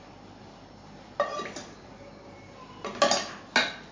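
Kitchen utensils clattering: a few sharp clinks and knocks of a wooden spatula and a steel plate against a kadhai, one about one and a half seconds in and a quick cluster of three near the end, some with a short metallic ring.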